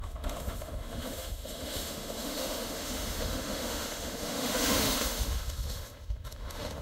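Plastic sheeting on a hut roof rustling as it is lifted and pulled back. The rustle swells to its loudest about four to five seconds in and dies away near the end, over a steady low rumble.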